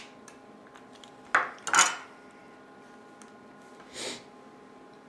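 Metal clatter of a putty knife and a steel-backed iPod being handled on a wooden tabletop while the case is pried open: a sharp click, then two loud metallic knocks close together about one and a half seconds in, and a softer scrape near the end.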